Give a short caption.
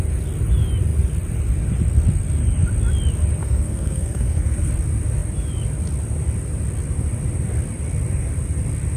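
Wind rumbling on the microphone outdoors.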